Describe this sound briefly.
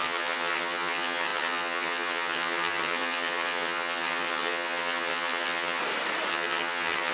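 Waterfall.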